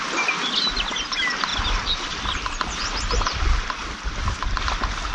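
Outdoor shoreline ambience: birds chirping in quick short calls, mostly in the first half, over gusty wind on the microphone and small waves lapping.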